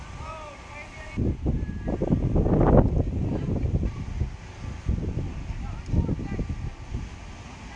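Wind buffeting the microphone with low rumbles, strongest one and a half to three and a half seconds in, over indistinct distant voices.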